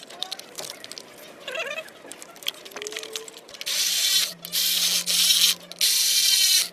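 Red cordless electric ratchet running in several short bursts over the last few seconds, driving in the T30 screws that hold the engine control unit to its heat sink. Before that come a few light clicks of parts being handled.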